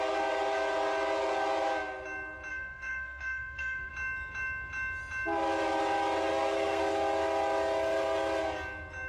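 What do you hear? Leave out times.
Diesel freight locomotive air horn.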